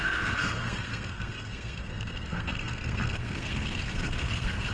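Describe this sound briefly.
Expedition Everest roller coaster train running at speed along its steel track, with a steady rumble and wind rushing over the microphone.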